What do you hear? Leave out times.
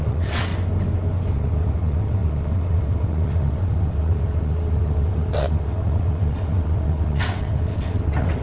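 Steady low hum of a cargo ship's machinery, with a few short knocks and clicks.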